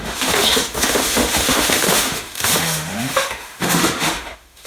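Unpacking noise: a plastic bag crinkling around a servo drive, and cardboard and foam packing being shifted in a box, with small knocks and clatter.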